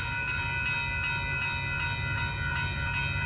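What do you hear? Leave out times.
Railroad crossing bell ringing in a fast, even pulse over the low rumble of an approaching freight train.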